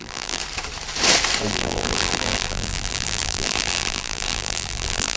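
Footsteps crunching and rustling through dry brush and leaf litter, in irregular steps, with faint talking in the background.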